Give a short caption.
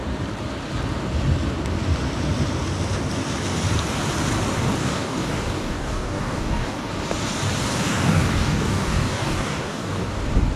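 Surf breaking and washing up the beach in a steady wash, with wind buffeting the microphone in low, uneven rumbles.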